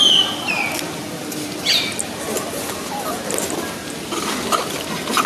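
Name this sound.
animal chirps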